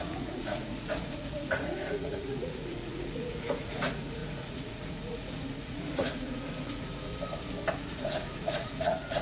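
Kitchen knife chopping vegetables on a wooden cutting board: scattered single chops, then a quick run of chops, about four a second, near the end. Faint steady tones sit underneath.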